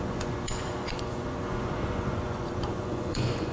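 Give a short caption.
Scattered light metallic clicks and ticks of a wrench working the breather plugs out of a Kimray back pressure regulator's upper housing.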